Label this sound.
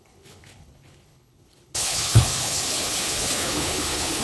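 hiss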